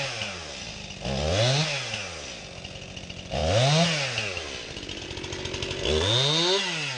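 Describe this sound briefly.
Stihl MS261 C-M two-stroke chainsaw.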